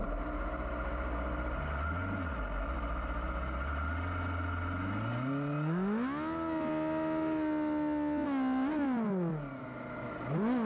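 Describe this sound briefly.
A 2012 Yamaha R6's 600 cc inline-four engine heard from the rider's seat.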